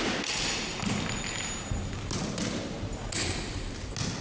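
Bo-shuriken (straight spike throwing blades) striking a wooden-framed target board, about seven sharp knocks at irregular intervals, the first the loudest, each echoing in a large hall.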